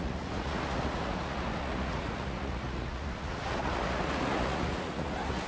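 Ocean surf washing up onto a sandy beach, a steady rush of breaking waves, with wind buffeting the microphone.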